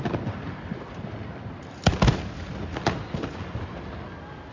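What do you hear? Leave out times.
Aerial firework shells bursting in a rapid, uneven series of booms and crackles.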